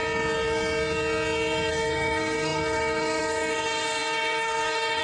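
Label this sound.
train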